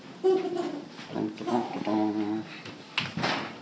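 Wordless voice sounds: a few short pitched calls and a longer held tone, then a brief breathy noise a little after three seconds in.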